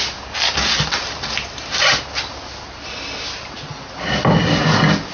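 A few scattered knocks and light clatter of a spatula and tongs against a toaster-oven tray and a plate as baked shawarma rolls are lifted out and set down.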